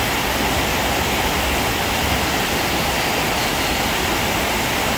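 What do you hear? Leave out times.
Steady heavy rain falling on leafy trees and corrugated metal sheeting, an even hiss with no separate drops or breaks.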